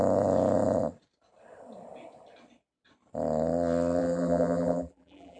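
A man snoring heavily in his sleep after drinking. Two loud snores, each about a second and a half long, come at the start and about three seconds in, with quieter breaths between them.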